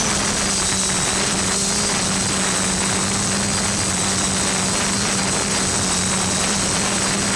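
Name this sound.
drone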